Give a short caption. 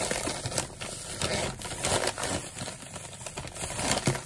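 Plastic zipper storage bags and a disposable plastic glove crinkling and rustling continuously as handfuls of thinly sliced beef brisket are packed in, with a few brief pauses.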